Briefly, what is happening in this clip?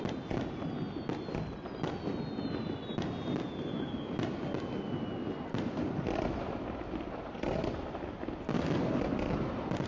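Fireworks display.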